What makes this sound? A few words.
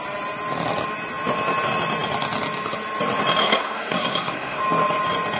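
hand mixer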